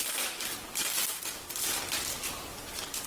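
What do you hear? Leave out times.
Plastic microwave steam bag of vegetables crinkling and crackling as it is cut and pulled open with a kitchen knife, in irregular bursts.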